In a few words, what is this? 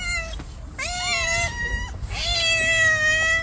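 cat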